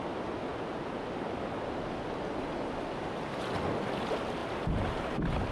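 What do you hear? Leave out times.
Fast river current rushing and splashing around a kayak as it is paddled, with wind buffeting the microphone.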